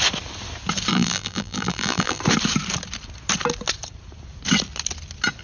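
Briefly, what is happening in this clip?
A metal lid lifter scraping and clinking against the coal- and ash-covered lid of a cast-iron Dutch oven as the lid is pried up. There are irregular scrapes and crunches of charcoal.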